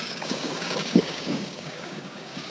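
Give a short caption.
Water noise around a drift boat on a river, with scattered irregular knocks and clunks on the boat.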